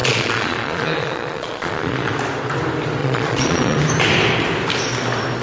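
Table tennis balls clicking off paddles and table in a rally, a series of sharp, irregular ticks in a large hall, with voices underneath.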